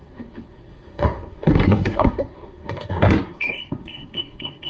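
A few hard plastic clunks from the laundry detergent cap and dispenser drawer being handled. Then the front-loading washing machine's control panel beeps, a quick run of short high beeps about five a second, as the programme dial is turned.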